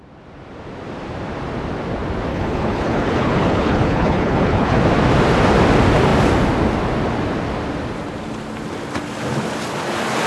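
Ocean surf: a steady wash of breaking waves that fades in from silence, swells to its loudest about halfway through, then eases off.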